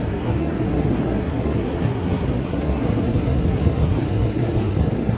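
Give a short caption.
Ocean surf breaking on the beach, mixed with wind buffeting the microphone: a steady low rush of noise.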